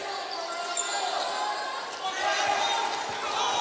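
Basketball arena ambience: a steady murmur of crowd voices in a large gym, with a basketball bouncing on the hardwood court during play.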